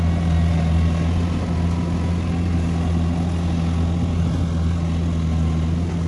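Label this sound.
combine harvester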